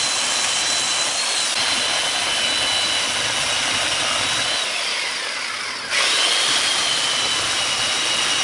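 Chainsaw cutting into a large log spinning on a wood lathe: a loud, steady power-tool noise with a high whine. The whine sags in pitch around the middle, then the sound starts again abruptly at full strength about six seconds in.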